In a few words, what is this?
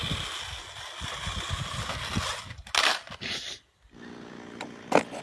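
RC car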